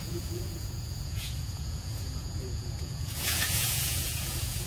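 Outdoor ambience: a steady high insect drone over a low rumble. About three and a half seconds in, a hissing rush lasts about a second.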